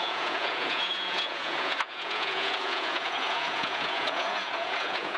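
Rally car engine running hard at speed, heard from inside the cabin, with steady noise from the tyres on the gravel. A sharp knock comes a little over one and a half seconds in, followed by a brief dip in loudness.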